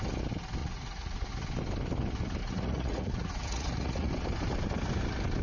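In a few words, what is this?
tractor engine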